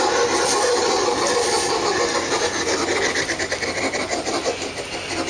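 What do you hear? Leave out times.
Toothbrush bristles scrubbing a hedgehog's quills to work out matted food: a scratchy rasping made of quick, repeated strokes.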